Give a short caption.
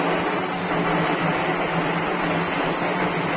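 Electric corn thresher running, its motor and threshing drum making a loud steady noise, with shelled maize kernels spraying out of the outlet.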